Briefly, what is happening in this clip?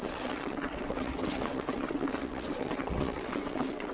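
Specialized Turbo Levo electric mountain bike coasting down a rocky trail: a steady whir from the drivetrain, with rattles and low thumps as the tyres roll over stones.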